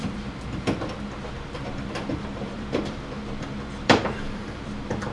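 A few scattered clicks and knocks of a screwdriver and hands working on the microwave's metal mounting, the loudest about four seconds in, as the mounting screws are tightened. A steady low hum runs underneath.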